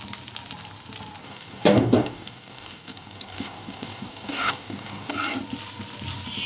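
Stir-frying in a hot frying pan: a steady sizzle, one loud burst about one and a half seconds in as the boiled noodles go into the pan, then a metal spatula scraping and tossing the noodles with the prawns and vegetables in several short strokes.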